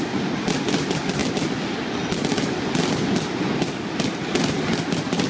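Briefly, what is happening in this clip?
Fireworks display going off in a dense, continuous barrage of rapid bangs and crackling, with no pause.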